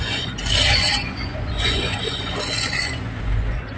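Steady low engine hum with metallic rattling and clinking that comes and goes about once a second, from machinery at a ferry's vehicle ramp during unloading.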